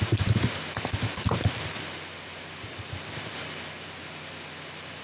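Typing on a computer keyboard: a quick run of keystrokes for about two seconds, then a few scattered clicks.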